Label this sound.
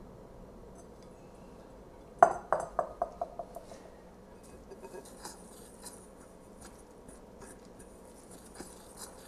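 whisk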